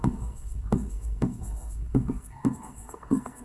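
Writing on a blackboard: a quick series of short separate strokes, about ten in all, as small circles are drawn one after another.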